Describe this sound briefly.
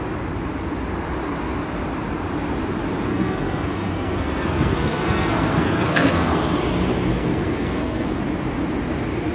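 Street traffic passing on a city street.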